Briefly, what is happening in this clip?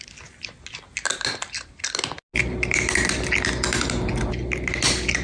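A cat chewing crunchy food, with rapid crunches in bursts and short pauses between them.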